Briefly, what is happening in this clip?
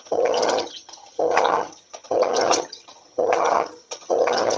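Electrolux Turbo Economia LTE 12 top-load washer in its agitation stage.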